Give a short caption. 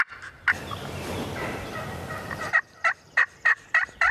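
Turkey pot call (friction call) worked with a wooden striker, imitating a hen.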